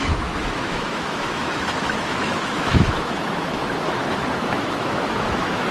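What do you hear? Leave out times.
Shallow rocky creek running over stones, a steady rush that grows gradually louder.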